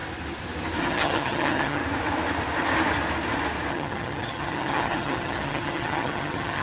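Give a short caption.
Hyundai 210 crawler excavator's diesel engine running steadily while its bucket pushes and drags crushed rock, with rocks clattering and scraping.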